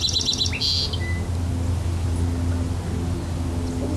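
A songbird singing a quick run of high, clipped notes that ends in a short buzzy note about a second in, then stops. A steady low hum lies beneath it.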